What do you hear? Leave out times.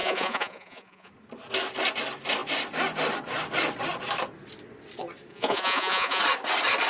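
Handsaw cutting through a wooden board with fast, even back-and-forth strokes, stopping briefly a few times before carrying on.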